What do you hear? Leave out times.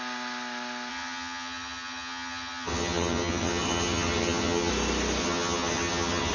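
Small gasoline engine on a homemade bandsaw mill running with a steady hum.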